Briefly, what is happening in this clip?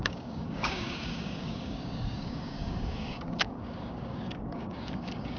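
A cast and retrieve with a fishing rod and reel.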